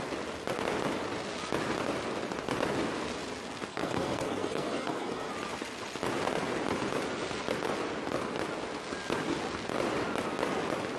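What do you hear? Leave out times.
Fireworks display.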